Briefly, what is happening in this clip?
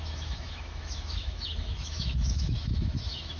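Small birds chirping over and over in quick, short falling notes.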